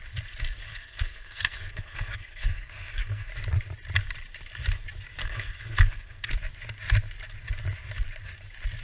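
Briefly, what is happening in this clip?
Skis scraping and chattering over packed snow on a descent, with wind rumbling on the camera microphone and many irregular knocks.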